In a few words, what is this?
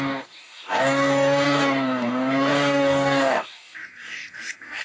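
animals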